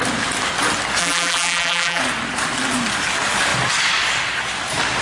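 Ice hockey play on the rink: a steady scraping hiss of skates on the ice, with a few sharp clacks of sticks and puck.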